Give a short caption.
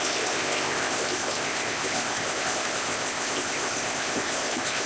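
A shallow, fast river running steadily over a riffle.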